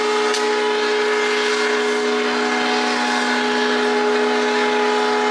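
Steamboat's steam whistle blowing one long, steady chord of several notes.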